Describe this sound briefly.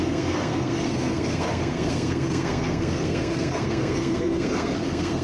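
Paper reel-to-sheet cutting machine running steadily.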